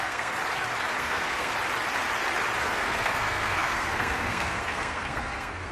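Audience applauding, a dense, steady clapping that dies down over the last second or so.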